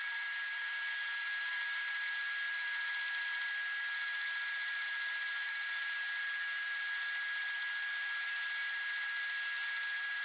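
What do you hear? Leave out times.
Baileigh WBS-14 14-inch band saw running and cutting through hard maple boards, a steady whine with the hiss of the blade in the wood.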